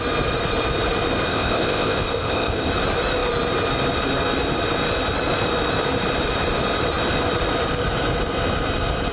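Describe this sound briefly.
Traxxas Summit RC truck's electric motor and geared drivetrain whining as it drives over sand, heard from a camera mounted on the truck.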